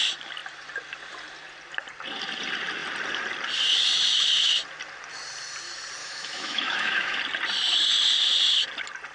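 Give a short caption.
Open-circuit scuba regulator breathing underwater: a softer hiss on each inhalation.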